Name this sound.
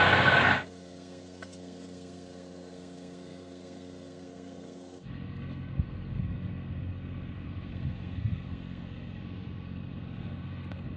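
arc welding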